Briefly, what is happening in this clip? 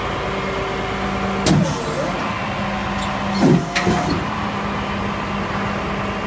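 Flatbed tow truck running steadily with a whining hum while the pickup is loaded onto its tilted bed.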